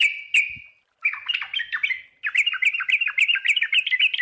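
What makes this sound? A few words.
bulbul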